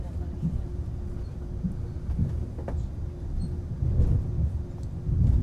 Soundscapes > Indoors
Inside an AVE/TGV train - Dentro de un tren AVE
Interior de un tren AVE durante su salida de la estación y posterior marcha. Sonido de conversaciones lejanas, movimiento del vagón, etc. Editado para eliminar marcas demasiado evidentes que pudieran inutilizar la pista como fondo para cine/podcast. Interior of an AVE train during its departure from the station and subsequent movement. Sound of distant conversations, carriage motion, etc. Edited to remove any overly obvious markers that could render the track unusable as background audio for film/podcast.
trip, ave, wagon, rail, railway, tren, travel, train, viaje, tgv